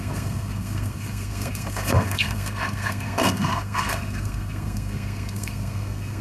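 Ceramic knife and fork clicking and scraping on a plastic cutting board while slicing cooked pork, with one sharp click about two seconds in and a second, softer clatter about a second later. A low steady hum runs underneath.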